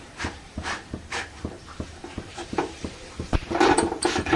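Soft repeated dabs of a folded cloth pressing a makki ki roti (cornmeal flatbread) against a hot iron tava, about three a second, as it is cooked through. Near the end come a sharp click and a few louder knocks as the roti is handled and turned on the tava.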